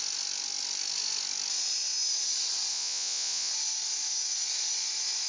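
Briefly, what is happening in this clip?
Bench grinder's wire wheel spinning, with the steel head of an old hammer held against the wire brush to scour off rust: a steady hiss over the motor hum.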